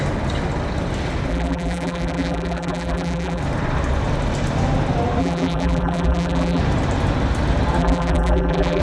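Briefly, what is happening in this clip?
Diesel shunting locomotive's engine running, a steady low hum with a noisy rumble that grows slowly louder.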